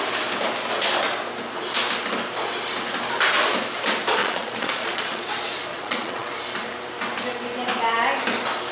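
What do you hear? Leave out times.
Popcorn kernels popping in a large commercial kettle popper: a dense, irregular crackle of sharp pops and knocks that goes on throughout, over a steady low hum.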